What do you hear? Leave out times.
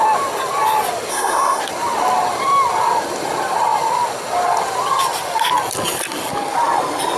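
A migrating flock of common cranes calling in flight overhead: a chorus of many short, overlapping trumpeting calls.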